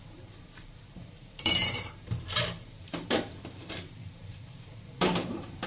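Steel spoons and a ceramic plate clinking and clattering against each other and the stainless steel sink during hand dishwashing: a burst of clatter with a metallic ring about one and a half seconds in, a few single clinks, and a sharp knock near the end.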